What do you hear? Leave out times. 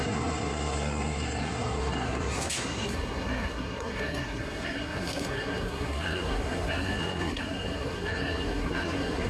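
Norfolk Southern diesel locomotives running as a light engine consist, approaching slowly with a heavy engine rumble. Squealing tones rise and fall slowly over it, typical of wheel flanges squealing through curved yard track, and a few sharp clanks come through.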